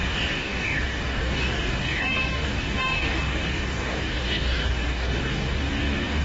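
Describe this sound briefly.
Downtown street ambience: a low, steady rumble of traffic.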